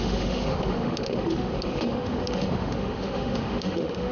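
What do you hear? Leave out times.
Heavy wind rumble on the microphone of a camera riding along on a road bike at race speed, with tyre and road noise beneath.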